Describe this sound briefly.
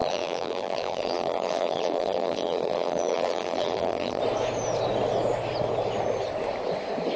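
Water sloshing and splashing as elephants wallow in a muddy waterhole, a steady rushing noise, with small birds chirping over it.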